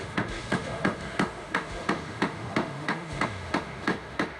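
Hammer striking the end of a steel extension bar, metal on metal, about three sharp blows a second, tapping against the back of a seized piston in a Johnson 140 outboard powerhead to work it loose.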